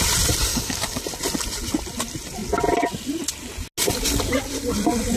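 Hands and a wooden stick mixing pieces of goat meat into spiced oil in a steel cooking pot, with scattered knocks and scrapes against the pot.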